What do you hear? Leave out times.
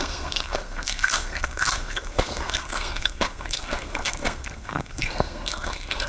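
Close-miked chewing and biting of handfuls of rice and curry eaten by hand, a dense, irregular run of sharp wet clicks.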